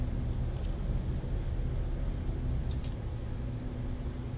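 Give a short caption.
Interior sound of a Volvo B9TL double-decker bus under way, heard from the upper deck: a steady low drone with a hum in it, and a few faint rattles now and then.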